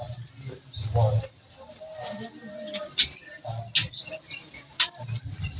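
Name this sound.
bird chirps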